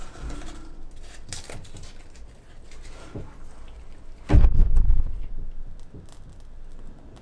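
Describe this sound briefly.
Irregular knocks, clicks and rustling of objects being handled close to the microphone.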